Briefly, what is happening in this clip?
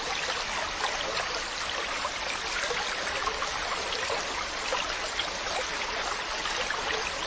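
Steady running water like a small babbling stream: an even rushing hiss with many faint trickles and splashes, unchanging throughout.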